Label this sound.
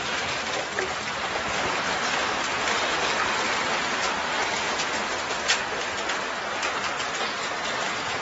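water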